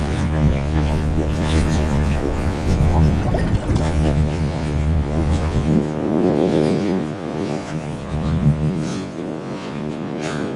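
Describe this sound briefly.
Wind buffeting the microphone over water lapping and splashing around the boat, with scattered small splashes.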